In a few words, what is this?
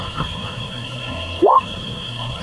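chirp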